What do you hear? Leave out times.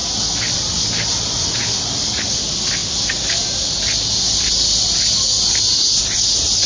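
A steady, high-pitched chorus of insects in tropical woodland, shrilling with a regular pulsing rhythm.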